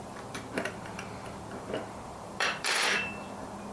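Small metal clicks of pliers and a wrench working a 10 mm nut on a grinder's drive-gear stem. About three seconds in comes one louder metal clatter as the wrench is set down on the table.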